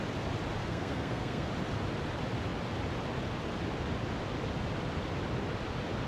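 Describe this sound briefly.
Steady rushing of the Bâlea waterfall, a tall stepped mountain waterfall pouring over rock.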